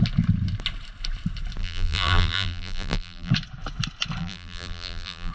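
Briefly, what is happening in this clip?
Underwater sound heard through a diving camera's housing: a low, uneven water rumble with faint crackling, broken by a handful of sharp knocks spread through the stretch.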